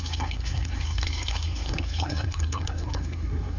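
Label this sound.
pouring liquid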